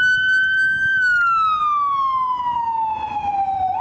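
Fire engine siren wailing: the tone holds high, glides slowly down for about three seconds, then sweeps quickly back up near the end.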